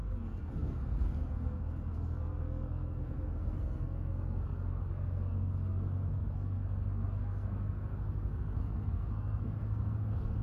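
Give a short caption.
Volvo B5LH hybrid double-decker bus heard from on board, its diesel engine working hard under full throttle with a steady low drone over road noise.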